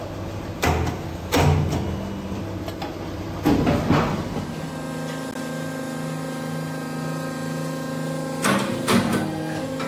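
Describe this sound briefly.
Toshiba cold-chamber die-casting machine at work: sharp metal clanks and knocks.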